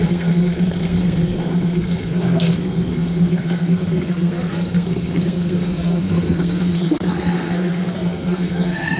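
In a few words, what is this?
bird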